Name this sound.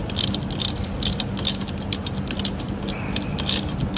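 ratchet wrench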